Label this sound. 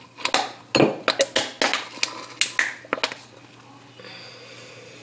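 soda can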